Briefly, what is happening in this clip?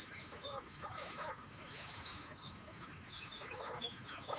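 Steady high-pitched drone of insects, with occasional short bird calls over it.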